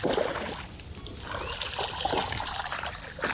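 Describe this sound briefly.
A hooked bass thrashing and splashing at the water's surface as it is reeled in beside a kayak: several short, sudden splashes.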